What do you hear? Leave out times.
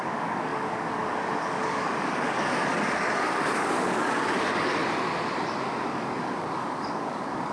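A car passing along the road.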